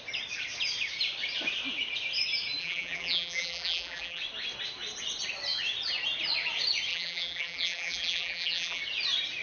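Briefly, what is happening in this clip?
Cucak hijau (green leafbird) singing a long, unbroken run of quick, varied high-pitched chirps and trills.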